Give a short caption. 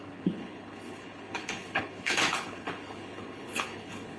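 Clear plastic bag and card toy packaging being handled, crinkling and rustling in several short bursts.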